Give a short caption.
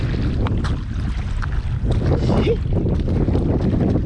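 Wind buffeting the microphone in a steady low rumble, over waves washing onto the shore with a fast-rising tide.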